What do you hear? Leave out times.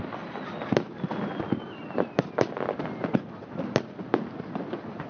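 Fireworks display: aerial shells bursting one after another, with many sharp bangs at irregular intervals and crackling and rumbling in between.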